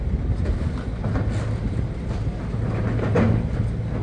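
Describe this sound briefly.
Tracked excavator's diesel engine running steadily, with a dozen or so sharp crashes and cracks of splintering wood and falling debris as it tears into the house.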